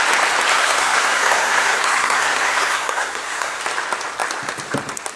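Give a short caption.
Audience applauding at the close of a speech.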